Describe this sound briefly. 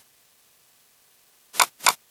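Computer mouse clicks.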